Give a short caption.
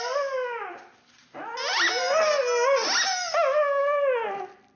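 Corgi puppy howling and whining in long, wavering calls that slide down in pitch. There is one call.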